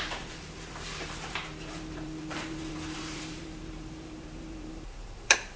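Sheer curtains being drawn open by hand: a few soft swishes of fabric and runners over a steady low hum that stops about four and a half seconds in. Near the end comes one sharp click.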